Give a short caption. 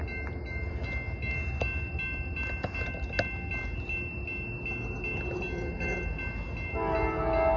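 Norfolk Southern freight locomotive's horn sounding for a grade crossing.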